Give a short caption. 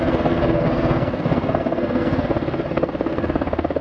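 Airbus Sea Lion (NH90-family) twin-turboshaft helicopter flying close by: a loud, steady mix of rotor-blade beat and turbine noise.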